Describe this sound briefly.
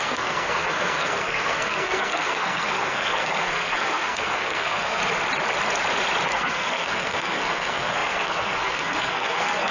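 Shallow woodland brook rippling over stones, a steady even rush of running water.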